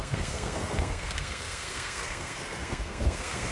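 Wind buffeting the microphone in strong gusts, over the wash of small waves breaking on the shore. The gusts peak about a second in and again past three seconds.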